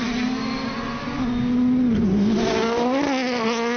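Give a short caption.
Hyundai i20 WRC rally car's turbocharged 1.6-litre four-cylinder engine at full attack, revving hard and dropping in pitch at each quick gear change, with sharp cracks at times. The car passes several times in succession.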